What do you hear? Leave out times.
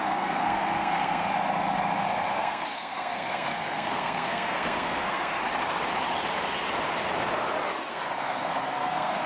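Trains running past on the track.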